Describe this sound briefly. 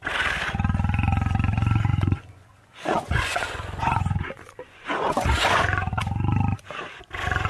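Lion roaring.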